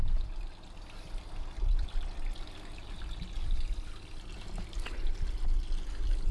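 Wind buffeting the microphone: a gusty low rumble that swells and fades in uneven surges.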